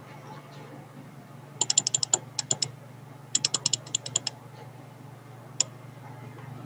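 Typing on a computer keyboard: two short runs of quick keystrokes, then a single key click, over a faint steady low hum.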